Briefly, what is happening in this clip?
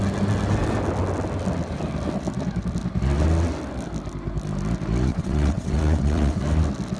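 Small off-road vehicle engine being ridden hard, revving up and easing off over and over, its pitch climbing with each acceleration.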